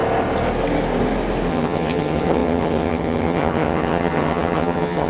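Boat engine idling with a steady low hum, with a couple of faint knocks over it.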